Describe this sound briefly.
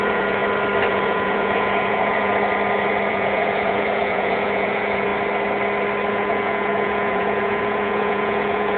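A homemade juice-can jet engine rig running with a steady hum: several fixed tones over a rushing hiss.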